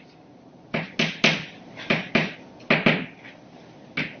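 Chalk writing on a blackboard: a series of sharp taps and short scratchy strokes in uneven clusters as letters are written.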